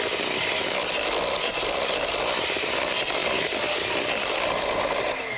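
Electric hand mixer running steadily, its beaters whisking butter, sugar and egg cake batter in a glass bowl. Near the end the motor stops and its pitch falls as it winds down.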